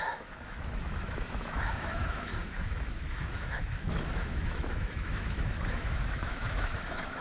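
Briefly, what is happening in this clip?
Mountain bike riding down a rough downhill trail: continuous rolling noise with a low rumble, and frequent knocks and rattles from the bike over the ground.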